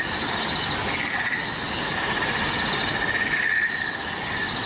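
Rush of small waterfalls pouring into a pond, under a high, pulsing insect-like chirring that swells and fades in waves about once a second.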